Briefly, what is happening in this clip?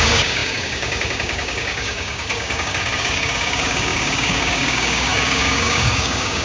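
A motor vehicle's engine running steadily.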